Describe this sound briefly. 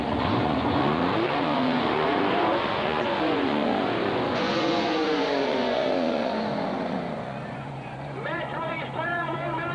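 Drag-racing cars' engines idling steadily at the starting line.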